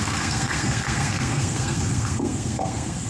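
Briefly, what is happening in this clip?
Applause from a small crowd, with separate hand claps standing out over a low steady rumble.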